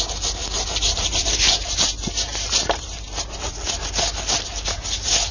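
Boiled red deer skull being scraped and scrubbed clean for a trophy: a rapid run of irregular, scratchy rubbing strokes.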